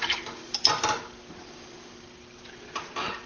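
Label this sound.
paintbrush rinsing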